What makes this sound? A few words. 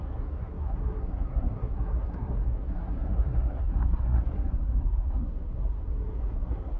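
car engine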